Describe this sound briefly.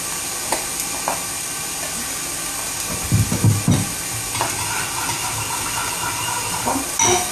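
Scattered clinks and knocks of utensils and dishes handled at a kitchen counter.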